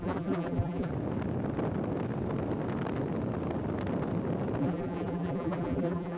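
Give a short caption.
Steady, loud wind rush on the microphone of a rider moving along on a Vespa 300 scooter, with no clear engine note through it.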